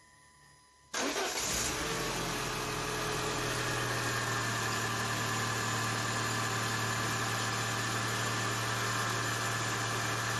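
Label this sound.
car engine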